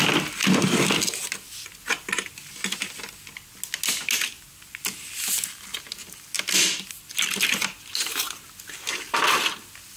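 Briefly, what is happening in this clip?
Hard plastic tool case and its clear plastic accessory box being handled and opened.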